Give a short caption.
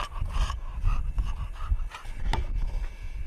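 A basketball bouncing on a concrete driveway.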